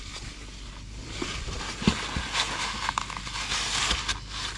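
Paper towel rustling and scrubbing as it wipes out the quad's open oil filter housing, thickest in the second half, with a few light knocks.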